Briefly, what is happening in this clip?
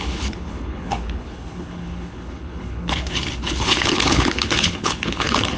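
Brown kraft packing paper crumpling and rustling as hands pull it out of a cardboard shipping box.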